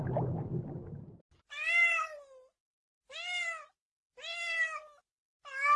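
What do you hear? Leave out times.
A run of animal sounds. First a steady low bubbling and hum of an aquarium.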